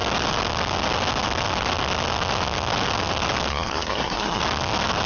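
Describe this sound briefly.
Steady road and engine noise heard inside a police SUV's cabin at highway speed, a constant loud rumble and hiss with no sudden events.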